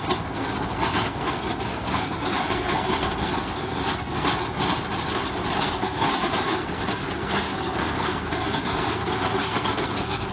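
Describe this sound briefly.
16 hp mini tractor engine running under load as it drives a 4-foot, 24-blade rotavator through dry soil, the blades churning the ground in a dense, fast rattle.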